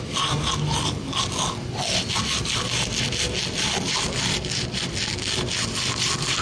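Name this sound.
toothbrush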